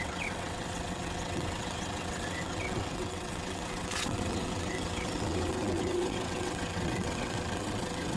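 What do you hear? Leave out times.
Safari game-drive vehicle's engine idling steadily, with birds chirping now and then and a few sharp clicks.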